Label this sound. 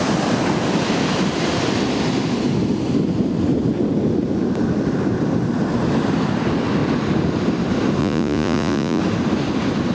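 ocean waves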